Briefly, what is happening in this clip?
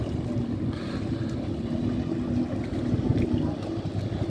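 Motorboat engines running steadily, a few engine tones shifting in pitch, over wind on the microphone and the wash of water.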